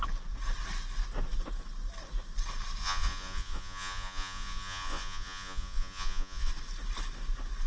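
Rustling and crackling of squash leaves and stems being handled, with many short irregular crackles, over a steady low rumble of wind on the microphone.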